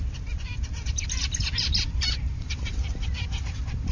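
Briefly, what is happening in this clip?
A flock of zebra finches calling nonstop, many short, high calls overlapping in quick succession, over a steady low rumble.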